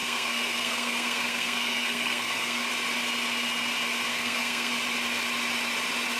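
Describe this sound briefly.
Oster countertop blender running on its milkshake setting, blending milk, yogurt and fruit.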